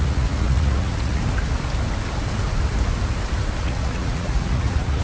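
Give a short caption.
Steady rain falling, a dense even hiss of drops, with a low rumble underneath that swells a few times.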